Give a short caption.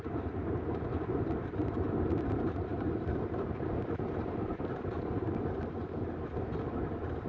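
Bicycle rolling along an asphalt trail.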